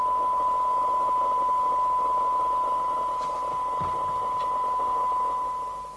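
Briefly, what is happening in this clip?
A CB radio receiver reproducing a steady test tone from a signal generator, with a hiss of noise around it, as the weak test signal is set near the squelch threshold.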